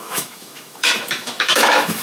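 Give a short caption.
Cardboard box being handled and opened: scattered taps and rustles.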